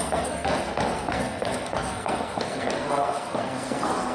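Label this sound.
footsteps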